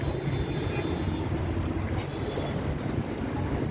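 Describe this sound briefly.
Street noise on an outdoor phone recording.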